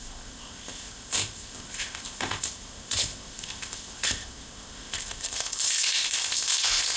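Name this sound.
card pack wrapper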